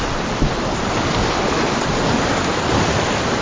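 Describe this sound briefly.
Whitewater rushing and splashing around a kayak as it runs a river rapid, heard close up from a camera on the bow, with a low rumble of wind buffeting the microphone.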